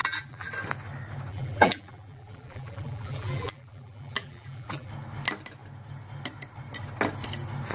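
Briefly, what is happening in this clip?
Steel ladle clinking and scraping against a metal pot while cooked rice is stirred into biryani masala.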